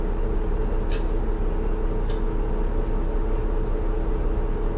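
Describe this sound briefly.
1976 Leyland Leopard bus's Leyland 680 diesel engine running under way.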